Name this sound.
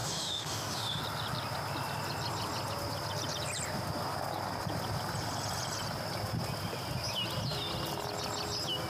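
horse hooves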